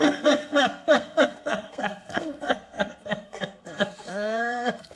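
A person laughing: a quick rhythmic run of laughs, about three or four a second, ending near the end in one long drawn-out voiced sound.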